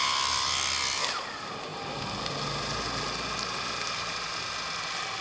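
775 DC motor driving a 3D-printed external gear pump as it pumps water from a bucket, running with a steady high whine. The whine drops slightly after about a second and stops shortly before the end.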